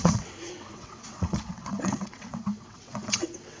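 Light knocks and clicks of hands handling the metal chassis of an HP 3495A scanner: a cluster of knocks right at the start, then a few scattered faint taps.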